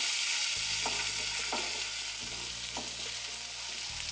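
Chopped onion sizzling in hot oil in a kadhai, with stirring strokes scraping the pan about once every three quarters of a second.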